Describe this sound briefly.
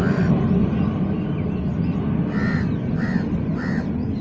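Jet airliner flying overhead, a steady broad rumbling noise.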